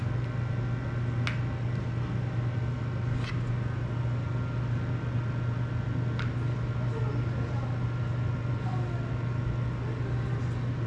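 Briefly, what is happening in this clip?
Small sharp clicks and taps, scattered irregularly, as the plastic frame and parts of an FPV quadcopter are handled and fiddled with, over a steady low room hum.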